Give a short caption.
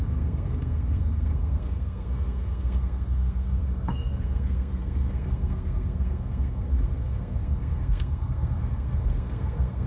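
Cabin noise of a CRJ-700 regional jet rolling out and taxiing after landing: a steady low rumble with a hum of steady engine tones from its idling rear-mounted GE CF34 turbofans.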